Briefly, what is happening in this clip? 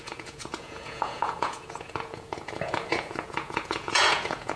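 A spoon stirring two-part fiberglass resin and hardener in a plastic cup: a run of light ticks and scrapes against the cup's sides.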